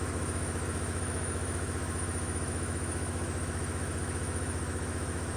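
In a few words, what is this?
diesel generator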